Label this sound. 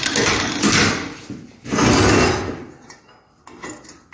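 power tool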